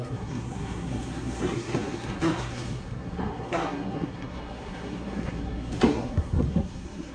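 Steady background noise in a building entrance, broken by a few sharp knocks about two and a half, four and six seconds in.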